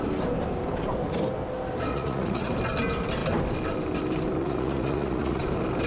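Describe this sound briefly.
Skid steer engine running under load while its hydraulic power rake attachment churns through dry soil, with a steady hydraulic whine that wavers slightly in pitch and scattered sharp clicks.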